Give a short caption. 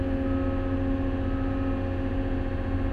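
Cat small wheel loader's diesel engine running steadily at about 1,800 rpm with the lift hydraulics raising a loaded bucket under steady load, heard from inside the cab as an even drone of several tones.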